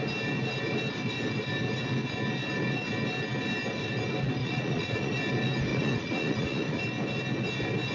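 Temple bells and metal percussion of an evening aarti clanging without pause: a loud, steady metallic din with several bell tones ringing on over a dense clatter.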